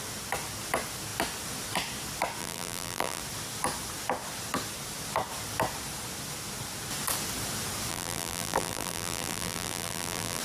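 A blade chopping into a wooden branch: a quick run of sharp chops about two a second, then two more spaced-out strikes near the end.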